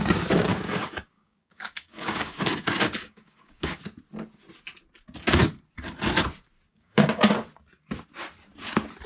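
Plastic strapping and packing tape on a cardboard shipping box being cut with scissors and torn, with the cardboard rustling and scraping as the box is handled, in a run of short bursts.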